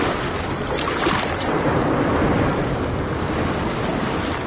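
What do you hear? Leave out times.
Small waves washing on a sandy beach, with wind buffeting the microphone.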